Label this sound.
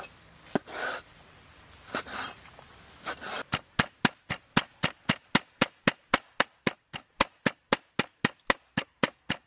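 knife chopping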